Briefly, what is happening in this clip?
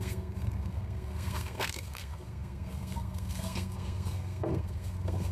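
Guinea pigs moving about in wood-shaving bedding on a plywood cage floor: scattered rustles and scratches and a few sharp clicks.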